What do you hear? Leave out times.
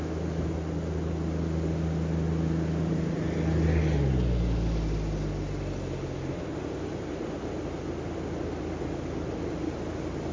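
A low engine drone passes by: it swells.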